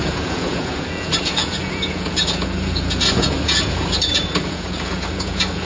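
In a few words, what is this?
off-road truck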